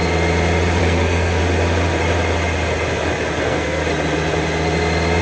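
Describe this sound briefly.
Kawasaki Z900 inline-four engine running at low, steady revs.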